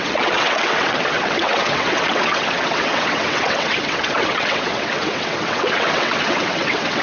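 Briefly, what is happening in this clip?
Shallow river water splashing and sloshing as people and dogs wade and handle a pig carcass in it.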